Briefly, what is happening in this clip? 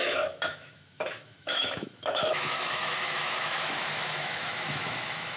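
A metal spoon scrapes an aluminium pot in quick, regular strokes while stirring semolina for halwa.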